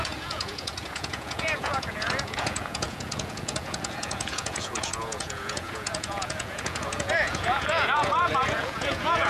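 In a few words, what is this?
voices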